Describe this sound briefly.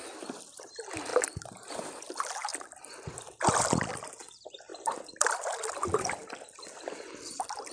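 Fine fishing net being hauled hand over hand out of the water into a boat, water trickling and splashing off the wet mesh in irregular bursts.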